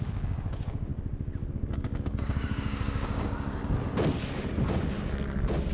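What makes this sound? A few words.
gunfire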